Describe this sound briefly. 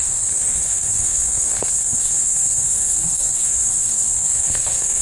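Steady high-pitched chorus of crickets or similar insects, with scattered faint clicks and rustles in the grass.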